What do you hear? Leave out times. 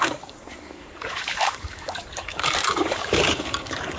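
Small die-cast toy cars clattering in a plastic tub and being dropped into a shallow stream: irregular light knocks and small splashes over the low rush of flowing water.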